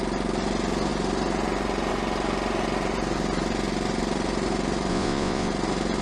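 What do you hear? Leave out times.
Diesel engine of a Pasquali 945/601 mini tractor running steadily at full throttle while the tractor travels at top speed in third gear.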